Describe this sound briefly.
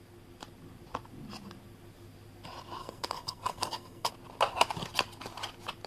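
Paperboard product box being handled and opened: a few light clicks.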